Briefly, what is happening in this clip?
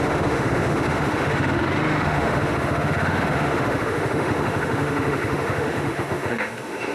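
A small motorcycle engine running as it rides along a lane.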